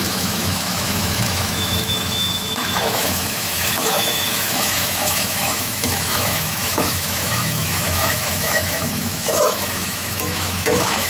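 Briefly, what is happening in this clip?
Onion-tomato masala frying in oil in a metal kadai, sizzling steadily while a spatula stirs and scrapes it round the pan.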